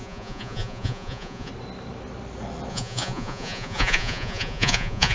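Computer keyboard being typed on, quietly: scattered keystrokes, a few in the first half, then quick clusters of them in the second half.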